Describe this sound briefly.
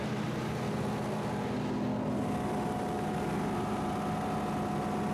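Mitsubishi 4D34-T four-cylinder turbo diesel of a Generac 60 kW standby generator running steadily with no load, a constant engine hum.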